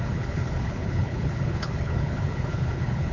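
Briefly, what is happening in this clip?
Steady low rumble of tyre and road noise inside the cabin of a Tesla Model 3 being driven, with no engine sound from the electric car.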